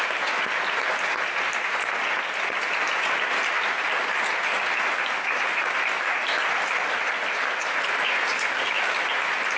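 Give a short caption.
Sustained applause from a large seated audience in a wood-panelled hall, steady throughout.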